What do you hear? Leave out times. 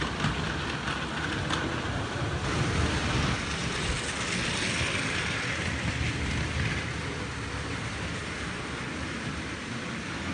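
Battery-powered Plarail toy trains, including a Seibu 9000 series set, running on plastic track: a steady motor whir and rattling wheel clatter.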